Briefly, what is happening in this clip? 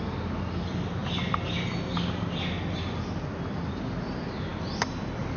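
Steady background ambience with a low hum.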